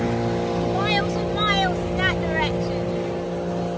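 Dinghy outboard motor running at a steady pitch under way, with the hiss of water along the hull. A few short voice-like calls sound over it in the middle.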